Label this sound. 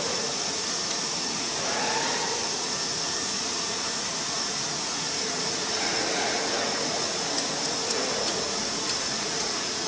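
machinery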